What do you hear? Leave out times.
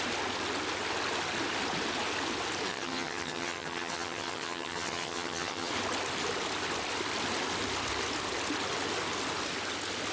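Shallow river current rushing and swirling over rocks.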